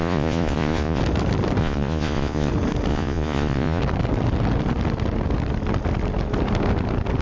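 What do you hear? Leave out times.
Yamaha R6 sport bike's inline-four engine running hard on track, heard through heavy wind rush on an onboard camera's microphone. The engine note climbs slowly several times as the bike accelerates.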